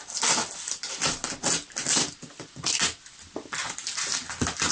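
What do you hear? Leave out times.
Cardboard box being opened and unpacked by hand.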